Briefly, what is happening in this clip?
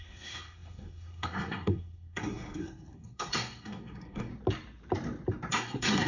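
Irregular metallic clicks, clinks and small knocks of a 1970 Z28 OEM Hurst shifter's small plated steel parts being handled and fitted together by hand, with short quiet gaps between them.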